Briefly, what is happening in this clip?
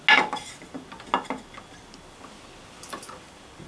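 Scattered sharp knocks and clicks of wood and metal.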